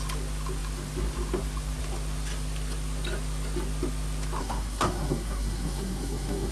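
Light clicks and taps of hands handling a small circuit board against a helping-hands crocodile clip: a run of small ticks about one and a half seconds in and one sharper click about five seconds in, over a steady low hum.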